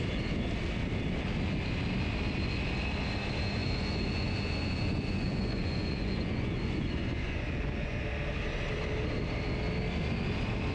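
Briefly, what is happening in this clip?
Honda CRF250 Rally's single-cylinder engine running steadily under way, its pitch drifting gently up and down with the throttle, mixed with wind rush and tyre noise on gravel.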